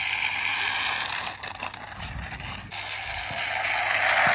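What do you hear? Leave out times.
Plastic toy tank truck pushed by hand along a rough concrete wall, its wheels giving a steady rattling, grinding rolling noise.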